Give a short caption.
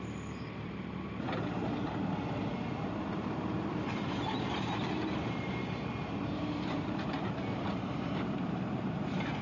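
Heavy earthmoving machinery running steadily, its diesel engine working with a clattering, metallic rattle and occasional short squeaks.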